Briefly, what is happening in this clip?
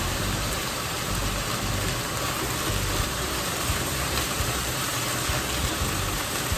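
Chicken thigh pieces sizzling steadily in a nonstick frying pan as they are stirred, cooking in their own fat with a little water. The hiss is even and unbroken, over a low steady hum.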